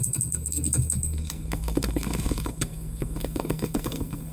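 Typing on a computer keyboard: a quick run of key clicks in the first second or so, then steadier keystrokes until near the end.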